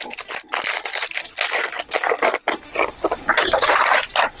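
Foil wrapper of an Upper Deck hockey card pack crinkling and tearing as it is opened by hand, with cards being handled as they are pulled out, in a run of short crackly bursts.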